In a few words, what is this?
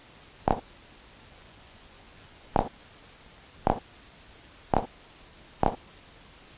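computer mouse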